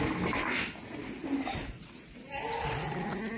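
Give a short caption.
Garut sheep bleating.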